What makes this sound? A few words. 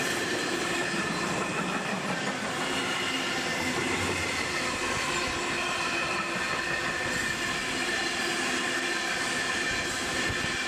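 freight train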